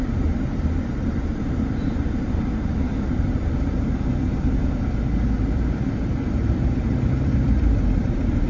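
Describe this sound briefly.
Steady low rumble of motor vehicle engines, with a fire engine idling close by.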